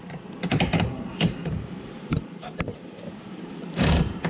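Clicks and knocks of slip-joint pliers and a brass elbow fitting being worked onto a dishwasher's plastic water inlet valve, with a few louder, longer knocks near the end.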